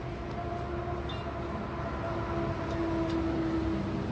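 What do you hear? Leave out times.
Steady rumble of a running vehicle engine.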